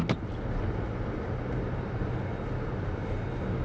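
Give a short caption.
Steady low rumble of a vehicle driving on a snow-covered highway.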